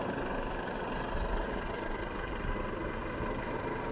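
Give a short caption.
MH-65 Dolphin helicopter hovering overhead: steady turbine whine and rotor noise, with a gusty low rumble underneath.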